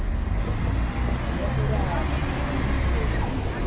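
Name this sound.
bus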